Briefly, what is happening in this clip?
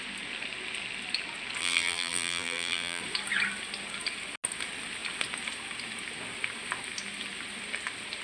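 Chopped red onion and garlic sizzling in hot oil in a wok as they begin to sauté.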